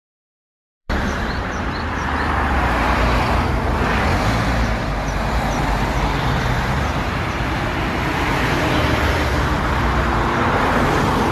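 Road traffic: cars driving past on a street, a steady wash of engine and tyre noise that swells and eases as vehicles go by. The sound drops out completely for about a second near the start.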